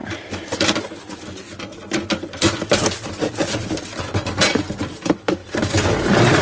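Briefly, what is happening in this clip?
Havahart one-door wire-mesh live trap rattling and clicking inside its cardboard box as the box is tipped and the cage is worked out.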